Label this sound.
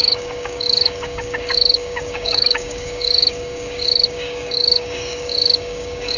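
insect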